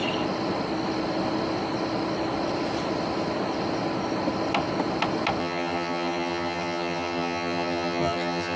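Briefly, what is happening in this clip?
Imitation mouse distress calls.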